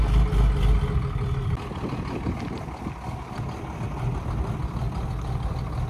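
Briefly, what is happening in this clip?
2005 Dodge Ram 3500 dually's Cummins turbo-diesel engine running as the truck is driven.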